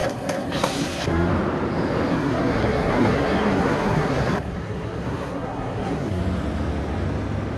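Street traffic noise: a steady hiss of passing vehicles that changes abruptly about four seconds in to a duller, low rumble.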